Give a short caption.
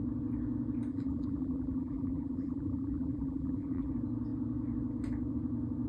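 A steady low hum with a faint rumble beneath it, and a few faint ticks now and then.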